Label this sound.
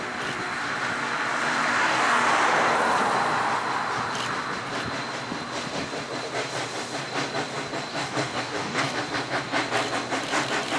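steam locomotive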